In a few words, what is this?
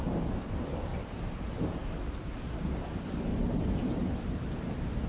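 rumble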